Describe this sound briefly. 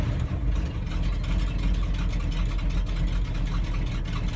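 A 1965 Ford F-250's 352 V8 idling steadily as it warms up after a cold start in sub-zero cold, heard from inside the cab.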